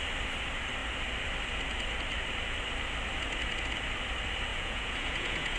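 Steady hiss of background noise with a low hum underneath, unchanging and with no distinct events.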